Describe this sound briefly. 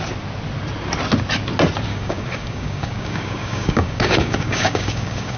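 Paper postcards handled and flipped over by hand.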